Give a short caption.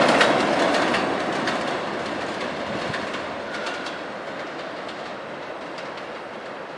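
A New York City subway train running past the station on elevated track.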